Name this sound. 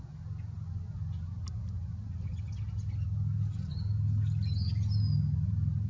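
blackbird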